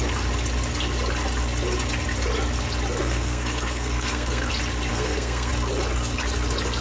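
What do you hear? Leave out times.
Aquarium water bubbling and trickling steadily, over a constant low electrical hum.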